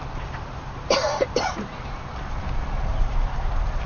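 Two short coughs, about a second and a half second apart, a little past a second in, over a steady low rumble.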